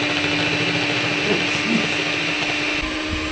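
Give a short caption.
Electric hand mixer running steadily, its beaters whipping heavy cream in a bowl: a constant motor hum with one steady tone, a bit loud.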